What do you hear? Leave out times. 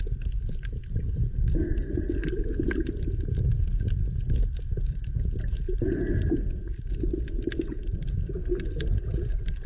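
Underwater sound picked up by an action camera's housing: a low rumble of moving water with swelling gurgles and scattered small clicks and crackles.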